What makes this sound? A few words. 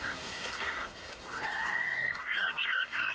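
birds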